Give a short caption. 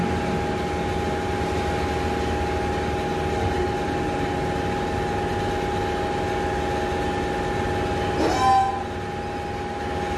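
Steady machine hum made of several fixed tones that hold their pitch throughout.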